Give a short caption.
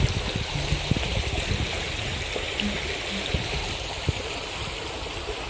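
Shallow stream running over a pebble bed.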